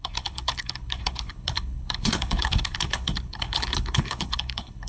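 Keyboard typing: a quick, uneven run of key clicks, several a second, over a low steady hum.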